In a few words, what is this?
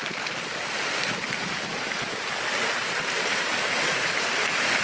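creek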